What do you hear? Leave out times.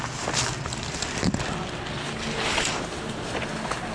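Footsteps and conifer branches brushing and rustling against the camera and body while moving along a brushy bank.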